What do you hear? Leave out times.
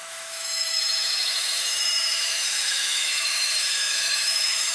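Belt grinder running with a steady motor hum.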